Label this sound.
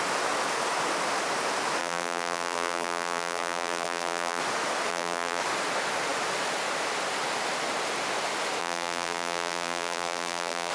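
river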